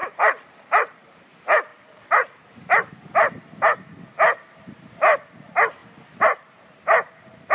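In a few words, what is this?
dog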